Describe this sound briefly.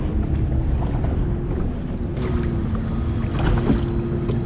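Wind on the microphone and water slapping the hull of a bass boat, under the steady hum of the electric bow trolling motor, with a few light clicks from the rod and reel.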